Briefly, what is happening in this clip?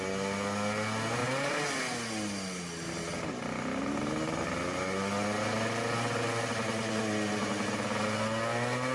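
1972 MZ 250 RE factory racing motorcycle's two-stroke engine being warmed up on a stand, revved in repeated throttle blips so the pitch rises and falls again and again.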